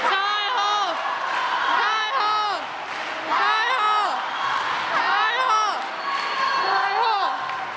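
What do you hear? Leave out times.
Volleyball being bounced and struck during play, several sharp ball impacts ringing in a large gym, over players' and spectators' voices.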